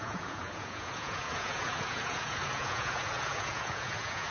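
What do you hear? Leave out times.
Mountain stream rushing and splashing down over rock slabs in small cascades: a steady noise of flowing water.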